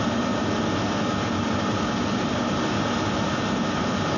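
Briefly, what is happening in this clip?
Spray booth exhaust fan running with a steady, even drone and a few constant hum tones.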